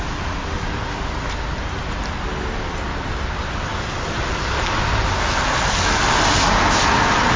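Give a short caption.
Steady city road traffic.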